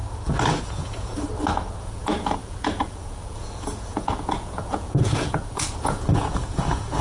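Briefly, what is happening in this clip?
Screwdriver backing screws out of a thermoelectric car cooler's plastic housing: scattered small clicks and knocks of the tool and the hollow plastic case being handled.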